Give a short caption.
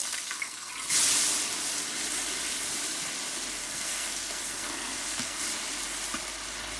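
Diced food sizzling in hot oil in a large wok over a wood fire, stirred with a wooden spatula.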